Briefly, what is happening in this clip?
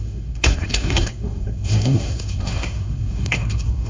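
Steady low hum of a car's engine idling, heard from inside the cabin, with scattered small clicks and clothing rustles.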